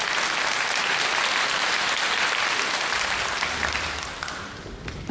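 Audience applauding in a hall, the clapping thinning and dying away over the last couple of seconds, with a brief low tone near the end.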